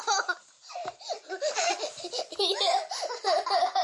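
Young girls laughing, with a brief pause about a second in and quick repeated bursts of laughter later on.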